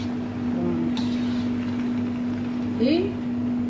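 Metal tongs tossing noodles in a wok over a gas burner, with a couple of light metallic clicks, over a steady kitchen hum.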